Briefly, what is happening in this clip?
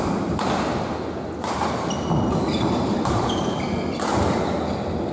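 Badminton rally.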